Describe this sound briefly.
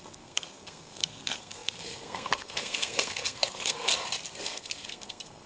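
Rustling and crackling in dry forest litter and twigs.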